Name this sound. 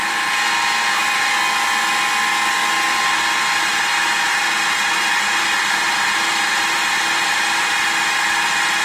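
metal lathe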